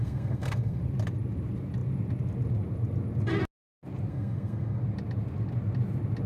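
Steady low rumble of a car's engine and tyres, heard from inside the cabin while driving, with a few light clicks. The sound drops out completely for a moment just before three and a half seconds in.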